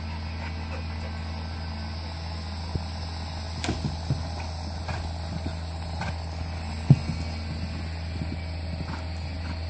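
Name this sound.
engine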